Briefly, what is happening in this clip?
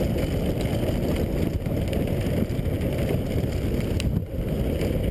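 Wind buffeting the microphone and tyres rumbling over hard-packed dirt and gravel as a downhill mountain bike rides fast down the trail. The noise is steady and low, with three brief dips.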